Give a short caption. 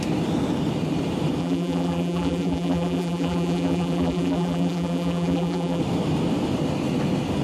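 Steady cabin noise of an airliner in flight: jet engines and rushing air, heard from inside the cabin.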